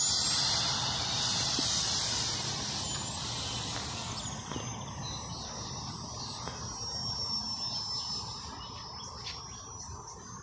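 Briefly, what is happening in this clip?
Electric ducted fan of a Freewing F-22 64 mm RC jet on a 6S battery whining in flight.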